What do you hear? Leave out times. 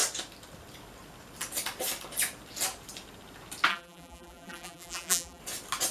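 Close-up eating of boiled Dungeness crab by hand: irregular smacking and sucking clicks of mouth and fingers as the meat is picked from the shell.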